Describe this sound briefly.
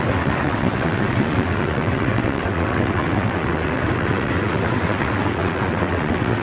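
Freight train passing at close range: the steady, loud rumble and clatter of open-top hopper cars' wheels rolling over the rails, with clickety-clack from the rail joints.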